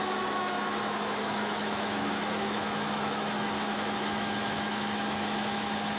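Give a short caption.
Poreba TR135 heavy lathe running, its spindle turning slowly at 15 RPM: a steady hum from the electric drive motor and headstock gearbox.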